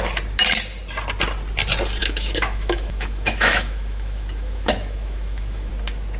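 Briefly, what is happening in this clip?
Table knife clinking and scraping on a ceramic plate and in a glass jam jar while spreading cream cheese and jam on toast: scattered sharp taps and short bursts of scraping, over a faint steady low hum.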